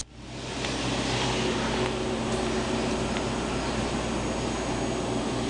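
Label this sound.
ventilation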